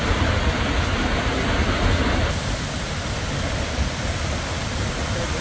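Steady rush of the Seljalandsfoss waterfall, an even noise with a heavy low rumble. About two and a half seconds in it becomes slightly quieter.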